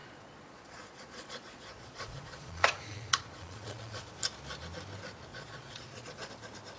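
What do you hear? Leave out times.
Hardened steel burnisher stroked along the edge of a thin Japanese saw-blade scraper, metal rubbing on metal, as it turns a new hook on the edge. A few sharp metallic clicks come through.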